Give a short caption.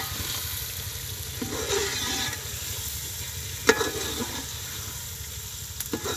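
A metal ladle stirring fish pieces through thick masala curry in a metal pot: scraping and stirring with the curry sizzling, broken by several sharp clinks of the ladle against the pot.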